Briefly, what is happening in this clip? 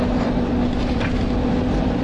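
Volvo B9TL bus's 9.4-litre six-cylinder diesel engine running hard under way, heard from inside the passenger saloon, with the engine cooling fan running. The sound is loud and steady with a low drone.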